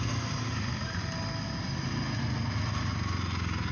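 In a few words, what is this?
motorcycle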